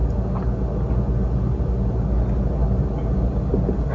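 Steady low hum in the room, with a few faint soft taps and scrapes from a silicone spatula spreading a creamy topping and dipping back into the bowl, the clearest near the end.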